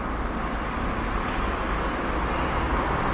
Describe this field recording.
waiting room ambience at Studenci station, later a train engine starts. (SD702 AT BP4025)